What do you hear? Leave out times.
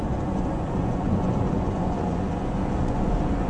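Steady low road and engine noise of a car being driven.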